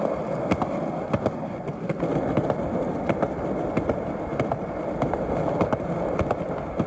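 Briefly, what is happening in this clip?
Skateboard wheels rolling steadily over a concrete sidewalk, a continuous rolling rumble with many small clicks.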